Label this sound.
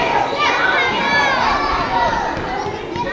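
children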